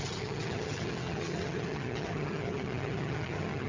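Steady low machine hum, even in level throughout, with a few faint brief noises over it.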